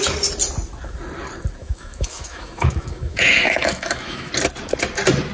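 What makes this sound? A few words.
clicks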